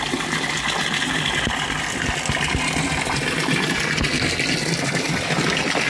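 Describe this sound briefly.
A steady rush of running water.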